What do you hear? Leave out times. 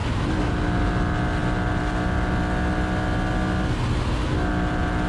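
2011 Ducati Monster 696's air-cooled L-twin engine and exhaust under way.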